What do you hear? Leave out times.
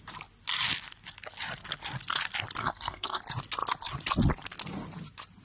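Giant panda biting and chewing a bamboo shoot up close.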